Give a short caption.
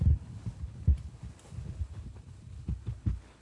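Handling noise on a handheld camcorder being moved and set up: irregular low thumps and rumbling, with a few faint clicks.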